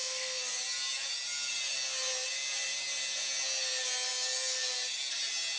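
Makita 18V cordless angle grinder cutting into steel, its disc running with a steady high whine over a harsh grinding hiss that wavers slightly as the disc bites.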